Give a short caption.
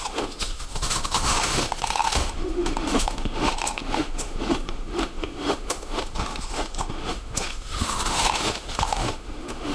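Close-miked biting and chewing of a crystalline chunk of purple ice: a dense, continuous run of crisp crunches and crackles.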